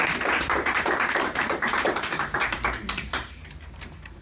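Small audience applauding, dense and irregular at first, thinning out and dying away about three seconds in.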